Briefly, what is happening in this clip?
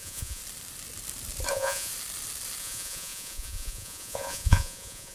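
Rice sizzling faintly in a hot frying pan as it is spooned out onto a plate.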